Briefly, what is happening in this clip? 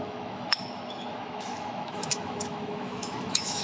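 Scattered light metallic clicks and clinks from steel workpieces and a dial caliper being handled.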